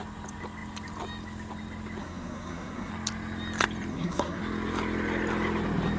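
A motor vehicle passing on a nearby road: a steady engine hum that grows louder through the second half and is loudest near the end. A crisp bite into a raw vegetable about three seconds in.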